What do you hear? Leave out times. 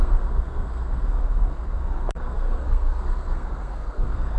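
Jeep driving slowly over a gravel wash, heard from inside the cab: a steady low engine and road rumble with tyres rolling on gravel.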